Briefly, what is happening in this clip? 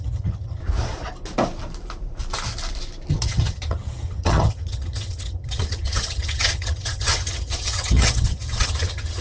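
A sealed trading-card box being unwrapped and opened by hand: plastic wrap and cardboard crinkling and rustling, with scattered clicks as the packaging and cards are handled.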